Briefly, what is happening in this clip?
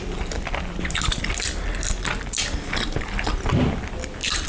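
Close-miked eating: biting and chewing fried chicken lollipops and fried masala Maggi noodles. A steady run of short, sharp crunches and mouth clicks.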